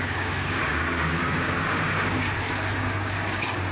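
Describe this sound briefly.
Diesel engine of a JCB tracked mini excavator running steadily while it works in the mud.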